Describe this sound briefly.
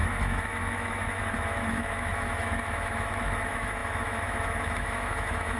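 Classic racing sidecar outfit's engine at full race speed, heard onboard: its pitch climbs, drops back and climbs again as it is run up through the gears. Heavy wind buffeting on the microphone underneath.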